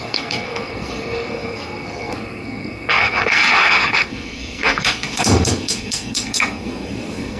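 Kitchen handling sounds: a brief scraping rustle, then a quick run of sharp clicks and taps with one dull thud among them.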